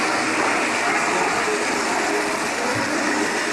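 Steady hubbub of a crowd, many people talking at once with no single voice standing out.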